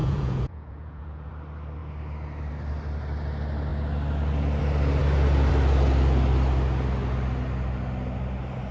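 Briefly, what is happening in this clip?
Heavy semi-trailer trucks passing close by one after another, their diesel engines droning deep and steady as each one swells and fades.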